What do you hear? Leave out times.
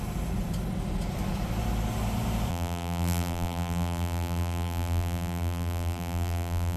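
Semi-truck engine and road noise while driving.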